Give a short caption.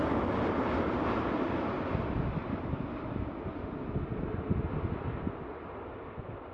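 Airbus A380's four Rolls-Royce Trent 900 turbofans at approach power as the airliner flies low past on final approach.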